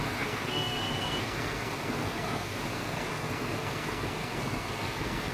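Heavy rain pouring down on a flooded street: a steady, even hiss.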